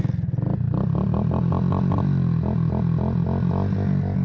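70cc single-cylinder motorcycle with an aftermarket exhaust, running loud under throttle as it pulls away, its exhaust note coming in suddenly right at the start and holding steady with slight rises and falls in pitch.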